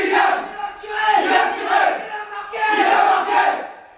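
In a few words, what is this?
group chant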